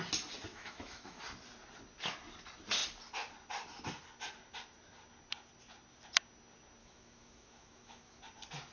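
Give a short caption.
A freshly bathed Pomeranian panting as it rubs and rolls on a towel on a hardwood floor, with irregular scuffling rustles and a few sharp clicks.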